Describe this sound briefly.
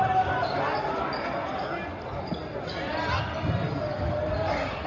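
Basketball dribbling on a hardwood gym floor, under the steady chatter of a crowd of spectators.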